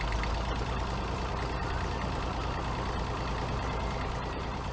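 Tractor engine running steadily at a constant pitch.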